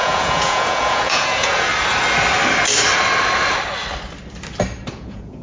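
Heat gun blowing steadily, with two sharp clicks about one and two and a half seconds in. It shuts off about three and a half seconds in and fades out, and one more knock follows.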